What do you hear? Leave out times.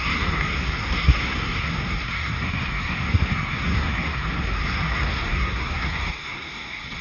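Wind on the microphone and water rushing past a boat under way.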